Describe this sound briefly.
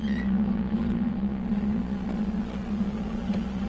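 Steady hum from a tool held at the aluminium turbo actuator housing, with small metal clicks and scrapes as a pick works at the part in the vise.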